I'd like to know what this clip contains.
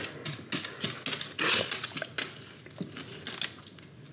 Sound effects > Animals
Dog Snorts & Feet on Hardwood Floor
The sound of a dog making snorting sounds and her feet tapping on a hardwood floor. Recorded with Sound Devices Mix Pre-3 and a Wildtronics Parabolic Microphone. on 11/19/23. Filtered with GoldWave Rest in peace, Maggie. 11/28/25.